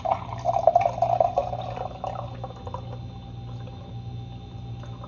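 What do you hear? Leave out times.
Water poured from a kettle through a mesh tea strainer into a glass.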